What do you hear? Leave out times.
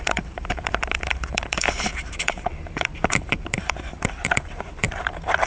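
Handling noise from fingers rubbing, tapping and clicking on a DOD F900LHD dash camera's body and mount, picked up close by the camera's own built-in microphone: a run of irregular clicks, knocks and scrapes.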